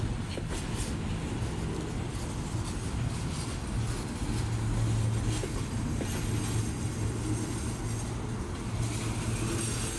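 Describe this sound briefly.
CSX diesel locomotive idling and rumbling low as it creeps up to a grade crossing. After a break, a freight train of container-carrying well cars rolls past close by, its wheels clattering and rattling over the rails.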